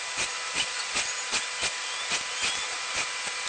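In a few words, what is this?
craft knife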